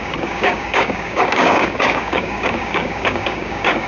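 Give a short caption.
Inkjet printer printing: the print-head carriage shuttles back and forth across the page in a quick, even rhythm.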